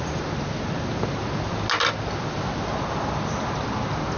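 Two sharp plastic clicks in quick succession, about two seconds in, as small plastic plug adapters are handled and knocked or fitted together. A faint steady hum runs underneath.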